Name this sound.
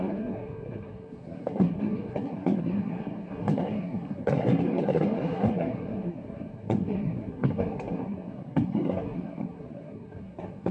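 fireworks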